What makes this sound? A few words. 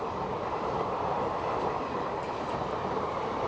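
train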